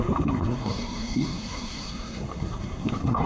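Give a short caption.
Scuba diver breathing underwater through a regulator.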